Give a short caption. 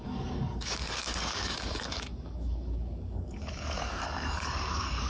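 A brief crackling, crinkling noise.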